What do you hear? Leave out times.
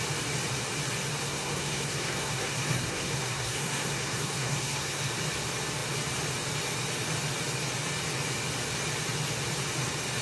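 Steady loud hiss of radio static from an SDR receiver tuned to an empty 410 MHz channel, heard through a computer speaker.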